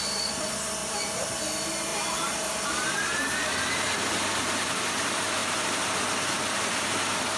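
Mazak INTEGREX 400 SY lathe's main spindle and chuck spinning up, a rising whine from about one and a half to three and a half seconds in, then running steadily at speed with a louder rushing noise.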